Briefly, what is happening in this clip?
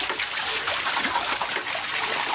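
Muscovy duck cooking in a lidded wok over a charcoal fire, a dense sizzling, crackling hiss.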